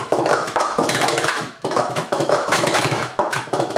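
Plastic sport-stacking cups clacking rapidly as they are stacked up and down on a stack mat, a quick run of light knocks. There is a short pause about two seconds in, then the clatter starts again.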